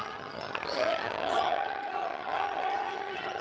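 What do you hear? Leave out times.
A basketball being dribbled on a hardwood gym floor during a game, with crowd and player voices echoing in the hall and short sharp knocks scattered throughout.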